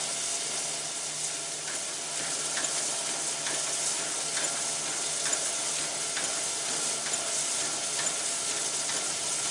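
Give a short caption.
Steam hissing and sputtering from a standing Victorian Railways J-class oil-fired steam locomotive as steam escapes around its cylinders and wheels, with a faint steady hum underneath.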